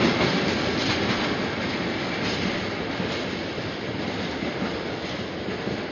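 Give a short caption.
Freight train of tank wagons rolling past, the wheels clattering over rail joints.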